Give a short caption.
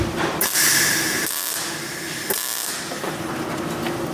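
A hammer taps the steel arch flare along its clamped edge against the car's rear quarter panel. First come scattered single knocks.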